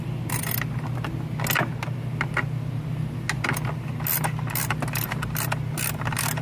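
Quarter-inch-drive ratchet clicking in short runs as a 7 mm hex screw in the centre console is backed out, over a steady low hum.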